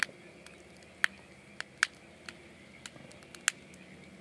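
Wood campfire crackling: irregular sharp pops and snaps from the burning split logs, a few much louder than the rest.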